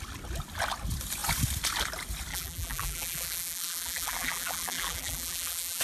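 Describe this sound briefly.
Muddy water sloshing and splashing in irregular bursts as it is bailed and poured out with buckets, with scattered sharp knocks.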